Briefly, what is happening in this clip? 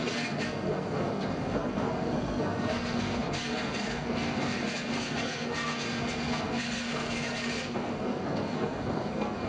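Heavy machinery running steadily.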